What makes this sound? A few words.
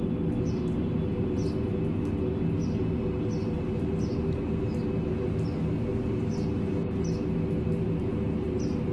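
bird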